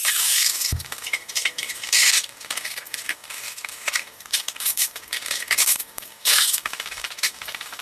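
Sheet-aluminium pieces clinking, knocking and rattling as they are handled on a steel workbench, with a few louder clatters spread through. It opens with a handheld power tool spinning down in falling pitch, and a faint steady hum runs underneath.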